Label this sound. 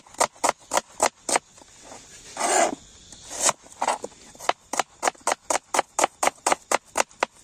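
knife chopping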